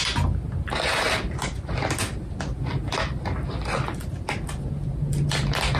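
A small ration food pouch being torn open and handled: faint crinkling and tearing with scattered small clicks.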